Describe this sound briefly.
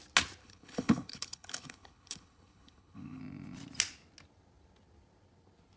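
Cardboard product box and tape measure being handled on a table: scattered sharp clicks and knocks.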